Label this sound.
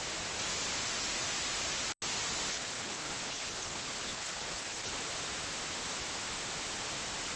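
static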